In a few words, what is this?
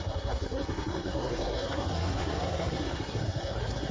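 motorcycle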